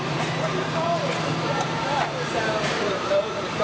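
Several people talking at once in the background, words indistinct, over a steady low hum that stops about three seconds in.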